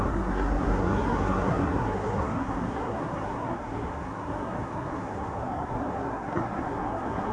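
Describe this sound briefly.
Wind gusting on the microphone.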